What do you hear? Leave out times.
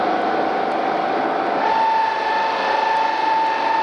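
Autopulit automatic polishing machine's buffing wheel spinning against metal tubular seat frames.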